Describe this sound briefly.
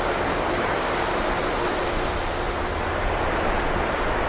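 Wind over a choppy sea: a steady rushing wash of waves and wind.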